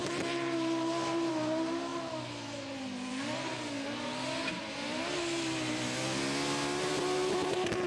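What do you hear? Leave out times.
1985 Audi Sport Quattro S1 E2's turbocharged five-cylinder engine revving hard as the car slides on grass with its wheels spinning.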